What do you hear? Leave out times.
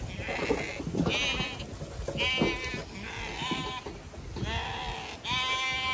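Zwartbles lambs bleating again and again.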